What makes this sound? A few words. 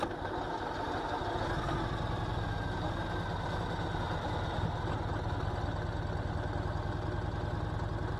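motorcycle engine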